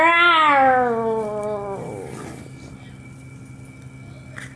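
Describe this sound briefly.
Plastic toy dinosaur figures knocked and set down on a hard tabletop: a few sharp clicks.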